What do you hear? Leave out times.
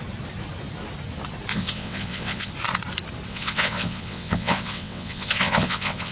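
A cleaver chopping through rolled green leaves and striking a wooden chopping board.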